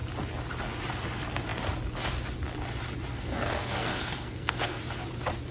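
Rubber-gloved hands squeezing soapy sponges in a basin of suds: wet squelching and crackling foam, a longer squish about four seconds in as a sponge is wrung in the fist. A steady low hum lies underneath.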